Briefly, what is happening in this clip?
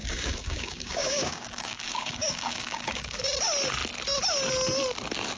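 Crinkling of a plastic treat bag being handled.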